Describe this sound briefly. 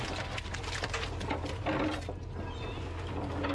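Steady low drone of a fishing boat's engine, with irregular slaps and knocks of cod landing and being handled on an aluminium sorting table.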